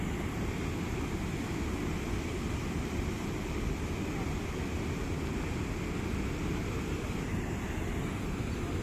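Floodwater rushing steadily over a concrete sluice weir and churning in the white water below.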